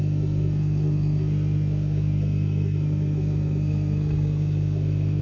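Steady low mechanical hum of running fish-room equipment, even and unchanging, with a faint click about halfway through.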